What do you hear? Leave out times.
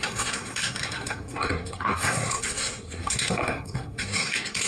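Metal muffin tin clinking and scraping on a tile floor as a dog noses the toys out of its cups to get at the food underneath, in short irregular knocks and rattles.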